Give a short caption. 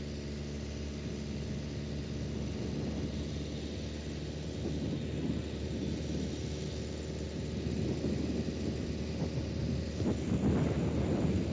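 Steady drone of a moving vehicle's engine and road noise while driving along an elevated road.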